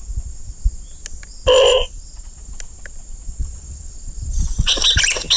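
A steady high-pitched buzz, with a short call about one and a half seconds in. Near the end comes a quick cluster of crackling and crunching of dry leaves and twigs as a bird-call player is set down on the leaf litter.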